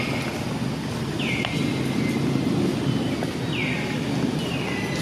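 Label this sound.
bird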